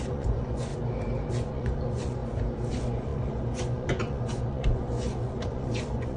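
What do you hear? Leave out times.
Hands pressing and smoothing shortcake dough flat on a floured wooden cutting board: soft rubbing with faint scattered taps.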